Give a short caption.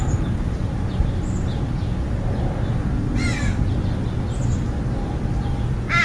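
A crow cawing repeatedly.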